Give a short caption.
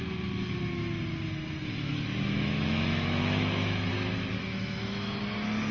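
Aprilia Tuono 1000 R Factory's V-twin engine running hard at speed, its pitch rising and falling repeatedly as it revs through the gears.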